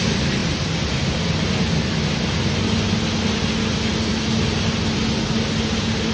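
Coffee roaster's cooling tray running: a steady hum under an even rush of air, as its rotating arms stir freshly roasted beans during cooling.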